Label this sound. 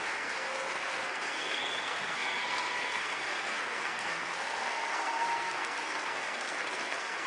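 audience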